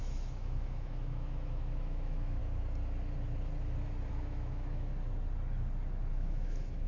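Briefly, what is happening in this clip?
MAN TGX 26.560 truck's 12.4-litre inline-six diesel idling steadily.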